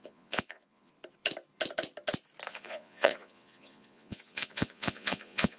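Pneumatic nail gun firing into a pine drawer box: a quick run of about six shots, roughly four a second, near the end. Before it come scattered sharp knocks and clicks of the wood being handled, the loudest a little before halfway.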